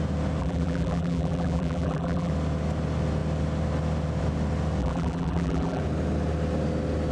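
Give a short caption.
Light aircraft's engine and propeller running steadily in cruise, a constant unchanging drone heard from inside the cabin.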